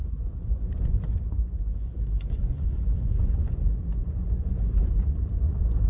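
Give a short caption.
Inside the cabin of a 2018 Toyota 4Runner driven fast on a dirt road: a loud, steady low rumble of tyres on dirt and gravel and the engine running.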